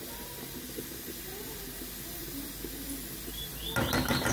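A faint steady hiss, then near the end a quick series of sharp knocks, about five a second: a spoon tapping a lump of margarine off against a metal cooking pot.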